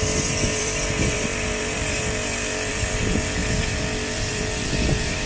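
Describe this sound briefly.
Steady hum of a running engine, with wind gusting on the microphone.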